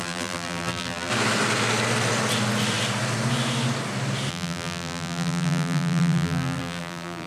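A motor vehicle's engine running close by with a steady low hum that rises slightly in pitch, then drops away about six and a half seconds in.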